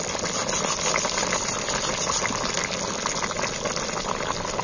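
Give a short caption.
Food cooking in a pot over an open fire.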